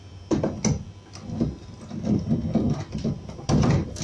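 Clicks and knocks of a power plug being handled and pushed into a wall socket, with the loudest knock about three and a half seconds in.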